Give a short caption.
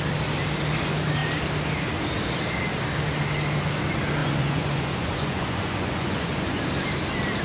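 Outdoor meadow ambience of birds singing.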